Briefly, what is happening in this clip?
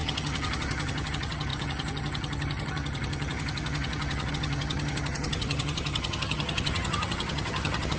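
Bharat 8 hp single-cylinder diesel engine of a water pump set running steadily with a fast, even beat while pumping irrigation water.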